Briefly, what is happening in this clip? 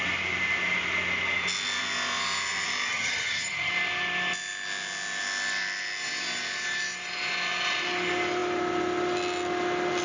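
Woodworking power saws running and cutting through timber, one machine after another. The pitch and hum change suddenly several times, as the sound passes from one machine to the next.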